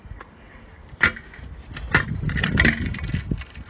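Kick scooter on tarmac: two sharp clacks of the scooter striking the ground, about a second apart, then a low rumble of its small wheels rolling for over a second.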